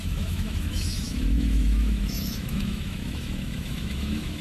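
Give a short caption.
Street traffic background: a steady low rumble of passing vehicles, broken about half a dozen times by brief, high-pitched horn toots, with people talking.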